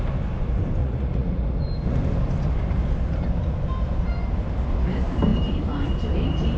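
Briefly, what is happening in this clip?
Light rail train running, a steady low rumble.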